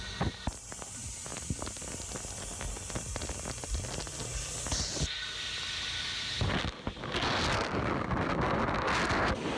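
Water spraying over a smartphone inside an opticwash cleaning machine, heard from inside the wet chamber: a crackling patter of droplets with a high hiss, then a louder steady rush of spray from about seven and a half to nine and a half seconds in.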